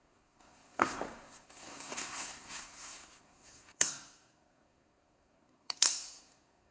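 Small handling sounds on a workbench: a sharp click about a second in, followed by rustling, then two more sharp clicks about two seconds apart, each cut off abruptly.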